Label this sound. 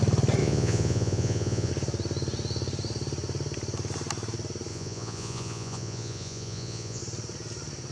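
vehicle engine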